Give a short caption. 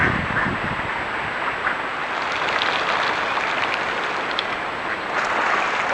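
Mallards quacking.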